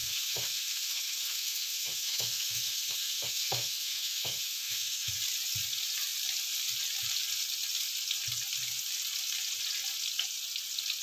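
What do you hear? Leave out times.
Sliced bitter melon frying in oil in a wok, a steady sizzle.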